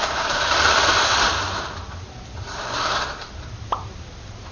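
HO model train running on the layout track with a rough scraping noise in two stretches and a sharp click near the end, a sound of trouble on the track that is traced to a small gap in the rails.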